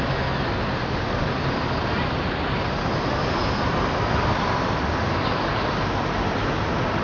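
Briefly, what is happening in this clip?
City street traffic: the steady noise of cars and a bus in slow, jammed traffic.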